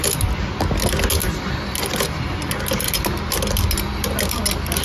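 Light, irregular metallic clicks and taps of locking pliers working and turning a part on the Honda EU3000is generator's engine, a few clicks a second.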